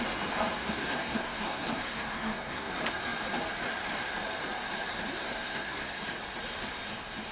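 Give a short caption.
Steam-hauled train moving through, with a steady hiss of steam and wheels clicking over the rail joints.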